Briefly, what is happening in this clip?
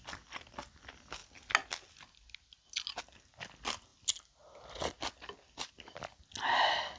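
Close-miked chewing and wet mouth sounds of someone eating bibimbap, with many short clicks as the wooden spoon and chopsticks touch a ceramic bowl.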